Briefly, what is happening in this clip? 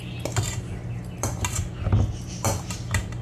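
Metal utensil clinking and scraping against a stainless steel mixing bowl as chopped tabbouleh salad is tossed.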